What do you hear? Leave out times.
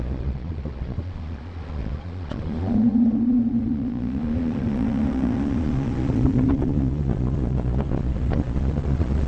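Bass boat's outboard engine picking up from a low hum.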